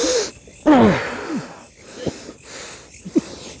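A person's voice crying out in short, wailing cries. The loudest, about a second in, falls steeply in pitch, and a short rising cry comes near the end.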